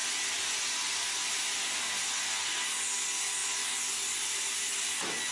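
A pass-through circular-saw slab-processing machine runs and rips a wooden slab. It makes a steady, loud sawing noise over a constant machine hum.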